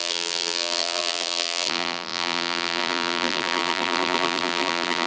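A power grinder grinding a steel car frame rail, its motor pitch wavering under load, stops abruptly about one and a half seconds in. An electric drill then bores into the frame rail, running steadily with light ticking.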